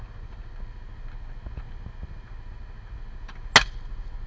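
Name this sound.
UTV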